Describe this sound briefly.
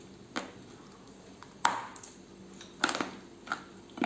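Close-up biting and chewing of a chocolate-coated dessert.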